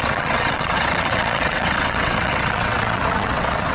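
Police helicopter flying low overhead together with a speedboat's engines at speed, a steady noisy engine and rotor sound.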